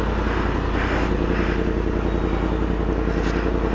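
Yamaha MT-10's crossplane inline-four engine idling steadily with the bike at a standstill, holding an even pitch.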